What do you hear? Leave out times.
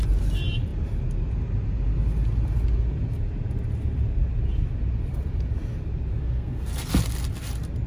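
Steady low rumble of a car's cabin on the move.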